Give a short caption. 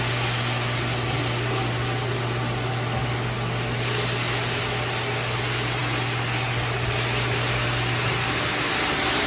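Rug-cleaning machinery running steadily: a low motor hum under an even rushing hiss.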